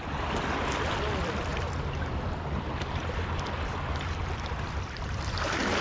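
River water churning and rushing at the edge of a muddy bank, mixed with wind rumble on the microphone. The rush swells louder near the end.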